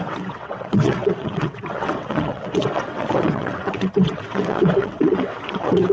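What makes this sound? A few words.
boat hull waves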